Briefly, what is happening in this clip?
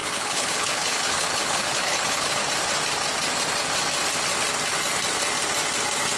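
Wilesco D141 tin-toy workshop running off a model steam engine: belts and pulleys turning the tin workmen's saws, grinding wheel and polishing wheel in a steady, fast metallic clatter, like a busy workshop.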